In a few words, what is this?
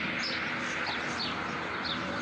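bird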